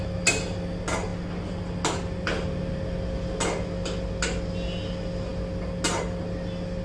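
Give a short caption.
Steel spoon clinking and scraping against a steel kadhai as jaggery is stirred into ghee to melt it.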